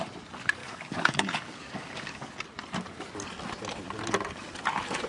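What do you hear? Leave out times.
Scattered clicks, knocks and rattles of gear being handled, among them a linked machine-gun ammunition belt.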